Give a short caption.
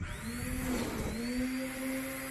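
Black & Decker GrassHog corded electric string trimmer running with a steady high whine.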